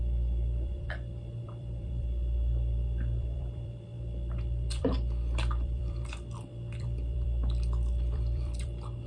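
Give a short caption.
Close-up chewing of food, with small wet clicks.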